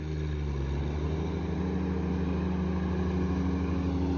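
John Deere compact tractor's engine running steadily as it mows tall grass with its mid-mount mower deck, growing a little louder over the first second or two as it comes closer.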